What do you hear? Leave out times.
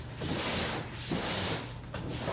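A heavy ported subwoofer in its packing being pushed and slid out of a large cardboard carton: a run of scraping, rubbing shoves of packing against cardboard.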